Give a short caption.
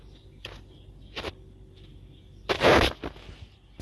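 Handling noise: a few scattered knocks and rustles.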